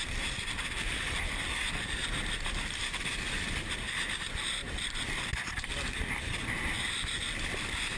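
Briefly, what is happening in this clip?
Steady running noise of a vehicle driving along a rough dirt road, with wind buffeting the microphone.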